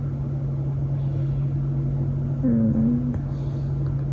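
A woman's short, closed-mouth hum, a brief "mm" about three seconds in, dipping slightly in pitch and then holding, over a steady low background hum.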